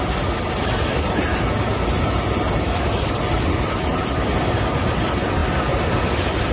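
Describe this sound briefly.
ThyssenKrupp Barracuda bucket wheel excavator at work, its bucket wheel turning and digging into an earth bank: a steady, loud machine noise with a constant high-pitched squeal over it.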